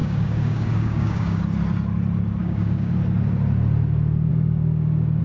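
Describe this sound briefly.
Tuk-tuk engine running steadily as it drives along, heard from inside the open cabin with wind and road noise rushing past.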